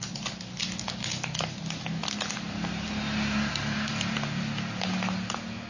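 Crinkling and crackling of a clear plastic cake tray and wrapper being handled, many sharp irregular clicks, over a low steady hum.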